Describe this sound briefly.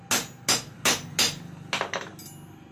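Hand hammer peening aluminium rivets on a steel rail anvil, setting the new bush in a cooler fan motor's housing.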